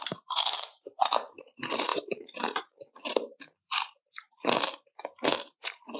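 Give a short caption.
Crispy fried chicken skin being bitten and chewed.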